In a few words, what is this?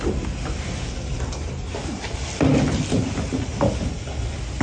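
knocking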